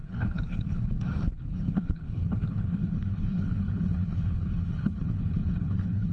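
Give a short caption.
Mountain bike riding over a bumpy dirt trail, heard from a camera mounted on the bike: a steady low rumble of wind buffeting the microphone and tyre noise, with frequent knocks and rattles from bumps.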